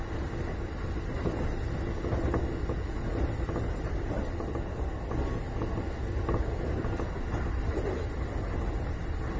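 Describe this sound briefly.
Electric train running along the track at speed: a steady rumble of wheels and running gear on the rails, with a few faint knocks.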